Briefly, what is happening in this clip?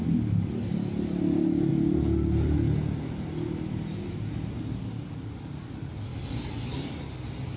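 Road traffic on a nearby street.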